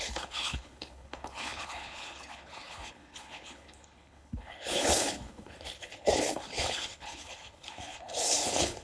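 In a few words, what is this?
eating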